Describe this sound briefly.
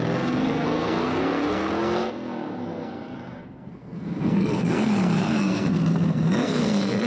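Performance car engines accelerating hard, the engine note climbing and dropping with each gear change.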